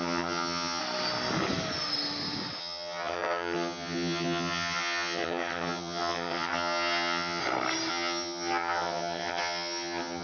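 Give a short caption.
Electric LOGO 700 XXTreme RC helicopter flying aerobatics: the whir of its spinning rotors runs continuously, its pitch and loudness rising and falling as the helicopter swoops and changes load.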